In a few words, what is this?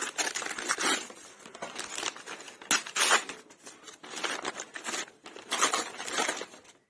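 paper packaging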